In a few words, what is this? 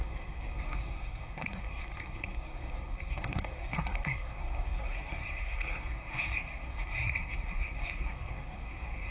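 sea waves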